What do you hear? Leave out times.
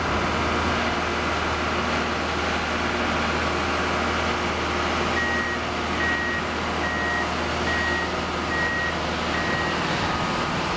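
Diesel engine of a railroad ballast regulator running as the machine travels slowly along the track.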